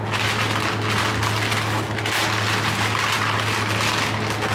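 Parchment paper rustling and crinkling as it is pulled from the roll and folded around pieces of raw beef, with one sharp crackle of paper about two seconds in.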